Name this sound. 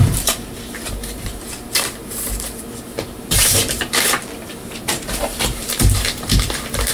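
card sleeves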